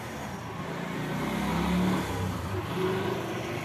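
A motor vehicle passing by on the street, its engine noise swelling to its loudest about halfway through and then fading.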